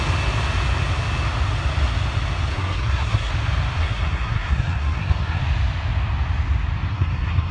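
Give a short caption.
Jet airliner engines.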